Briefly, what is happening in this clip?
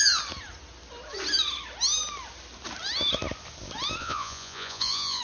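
Young kittens mewing.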